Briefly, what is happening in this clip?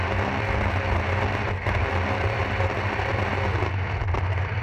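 Sea-Doo RXT 260 jet ski's supercharged three-cylinder engine running at or near full throttle, about 70 mph.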